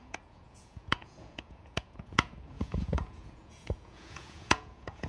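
A series of irregular sharp clicks and light taps, about fifteen over a few seconds, with a short cluster of duller knocks in the middle.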